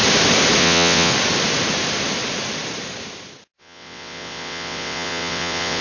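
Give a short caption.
Steady, even rushing noise of the outdoor ambience.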